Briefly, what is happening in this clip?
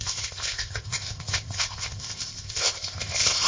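A Pokémon trading card booster pack being opened by hand: after a few light clicks.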